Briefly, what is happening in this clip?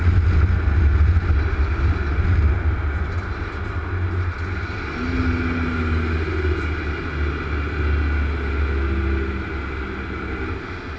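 Truck cab interior while cruising on a motorway.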